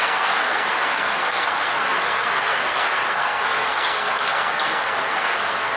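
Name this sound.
applause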